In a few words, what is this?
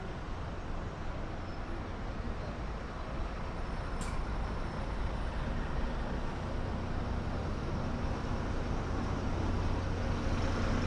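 road traffic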